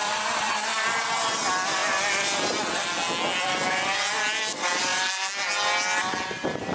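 Several two-stroke gearbox racing karts running at high revs past the microphone, their overlapping engine notes rising and falling as they drive through the bend.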